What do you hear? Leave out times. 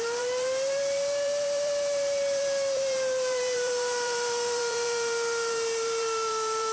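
3D-printed air raid siren built around a Noctua A12x25 fan, spun by compressed air.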